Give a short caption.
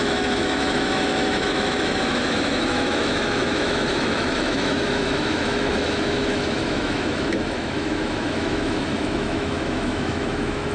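Heavy diesel engine of a John Deere log skidder running steadily as it drives slowly past, with a steady whine over the engine note.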